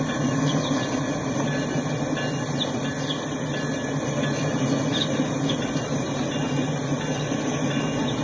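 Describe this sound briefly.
Freight train with diesel locomotives rolling past, a steady rumble of wheels on rail and engines, with faint, scattered wheel squeals.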